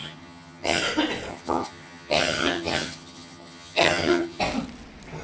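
A person coughing several times, in three short bouts.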